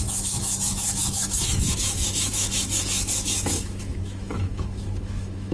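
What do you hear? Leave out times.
Stiff brush scrubbing a rusty hatchet head in a shallow dish of liquid, a fast run of wet, rasping back-and-forth strokes.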